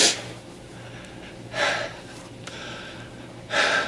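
A person's sobbing, gasping breaths: three sharp, noisy breaths about two seconds apart.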